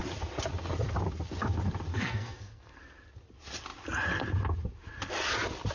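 Scuffing and scraping of a person crawling belly-down over the loose stones and dirt of a limestone cave floor, in irregular bursts with a brief lull about two and a half seconds in.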